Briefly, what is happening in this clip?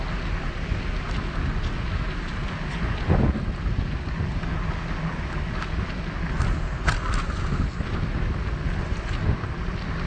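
Wind buffeting the microphone of a moving bicycle, a steady low rumbling noise, with a few sharp clicks and knocks.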